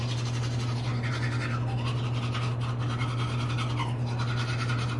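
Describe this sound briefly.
Toothbrush scrubbing teeth in irregular strokes, over a steady low hum.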